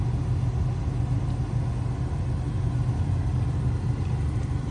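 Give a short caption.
A vehicle engine idling steadily, a low, even rumble heard from inside the cab.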